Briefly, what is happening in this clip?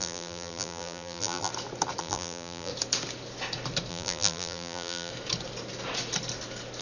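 Typing on a computer keyboard.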